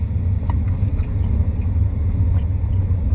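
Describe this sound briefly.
Cabin noise inside a Boeing 737-800 landing.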